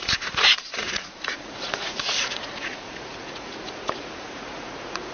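Handling noise: scattered rustles, scuffs and light clicks, with a brief louder rustle about half a second in and another about two seconds in.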